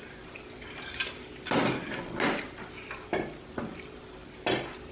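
Forks clinking and scraping on ceramic dinner plates as two people cut and pick up their food: about six sharp clinks, irregularly spaced, starting about one and a half seconds in.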